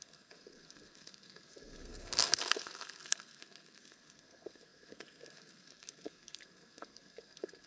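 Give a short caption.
Underwater ambience in shallow seawater: a faint hiss scattered with tiny crackling clicks.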